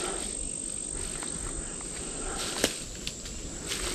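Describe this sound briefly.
Crickets or other insects trilling steadily at a high pitch.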